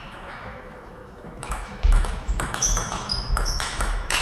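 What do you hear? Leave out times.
Table tennis rally: the celluloid ball clicks rapidly off bats and table, with short high squeaks of shoes on the court floor.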